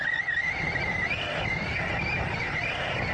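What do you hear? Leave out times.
Large-scale RC trophy truck heard from its own cockpit: its motor whine rises and falls with the throttle, dropping sharply and climbing back several times, over a steady rumble of the chassis and tyres on dirt.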